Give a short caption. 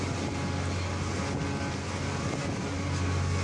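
Steady low drone of a ferry's diesel engines heard from on deck.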